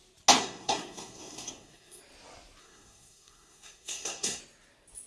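Ceramic cups clattering against a steel rack as they are picked up, with one sharp knock about half a second in and a couple of softer clatters near the end.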